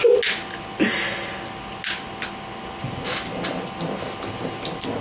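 Crab shells cracking and snapping as crab legs are broken open and picked by hand. There are a few sharp cracks right at the start and about two seconds in, with quieter picking and peeling between.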